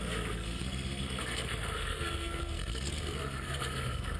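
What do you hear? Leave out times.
Off-road rock buggy's engine running at low speed, its pitch rising and falling as the throttle is worked while crawling over rocks.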